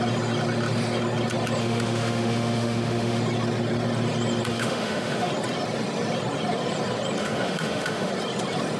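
A few small, sharp clicks of a hex driver and screws working against a quadcopter's plastic frame as the landing-gear bolts are driven in. Under them runs a steady low hum that stops about halfway through.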